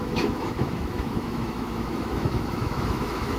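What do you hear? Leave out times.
Caterpillar E120B hydraulic excavator's diesel engine running steadily as it digs, its note rising and falling a little, with a few sharp knocks scattered through.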